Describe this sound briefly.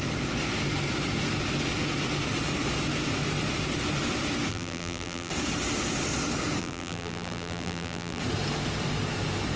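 Steady running noise of a moving car heard from inside the cabin: engine hum with road and tyre noise.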